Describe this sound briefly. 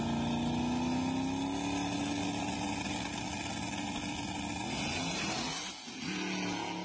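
V8-swapped Mazda Miata drag car launching and accelerating hard, its engine pitch climbing and dropping back through the gear changes.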